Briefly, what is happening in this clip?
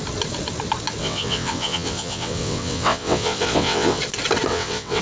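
Minced garlic frying in hot oil in a nonstick pan: a steady sizzle with many small crackles and pops.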